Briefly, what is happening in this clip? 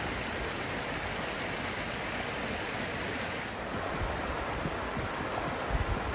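Snowmelt creek running steadily over rocks, a constant rushing of water.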